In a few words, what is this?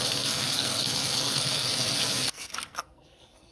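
frying steak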